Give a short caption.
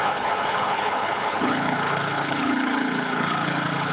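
Metal lathe running steadily while the tool cuts into the face of a spinning flange, peeling off curly chips.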